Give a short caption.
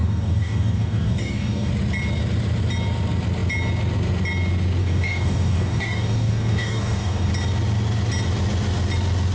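Air horn of an approaching GE Evolution-series diesel locomotive sounding three long chord blasts.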